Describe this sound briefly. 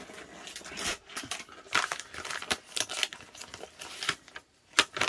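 Crinkling and rustling as a wet wipe is handled off-camera.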